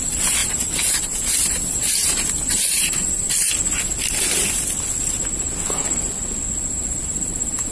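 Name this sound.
insects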